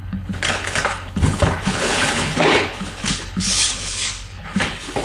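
Rustling and scattered light knocks of things being handled, with one louder knock a little past halfway.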